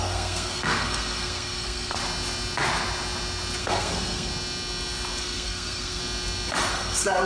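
A few scattered dull knocks and thuds of a burpee and pull-up being done on a rubber gym floor at a pull-up rig, four in all, the loudest a little past a third of the way through. A steady low hum runs underneath.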